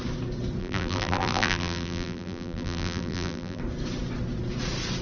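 Plastic waste bag rustling and a plastic drawer being handled as the bag is taken out of an automatic litter box, over a steady low hum. The rustling is strongest about half a second in and again near the end.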